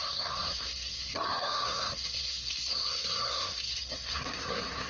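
Garden-hose water spraying onto a pig and the wet ground, with a pig grunting now and then, the loudest grunt about one and a half seconds in.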